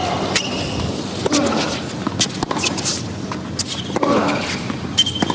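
Tennis rally: racquets striking the ball about once a second, several strokes accompanied by a player's short grunt.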